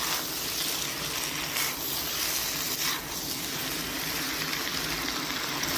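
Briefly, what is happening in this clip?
Beef and snow peas frying in oil in a pan, a steady sizzle with irregular short knocks and scrapes of stirring.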